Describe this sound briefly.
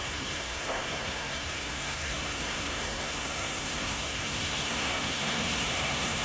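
GNR(I) V Class 4-4-0 compound steam locomotive moving slowly, with a steady hiss of steam escaping at the cylinders that grows louder as it nears.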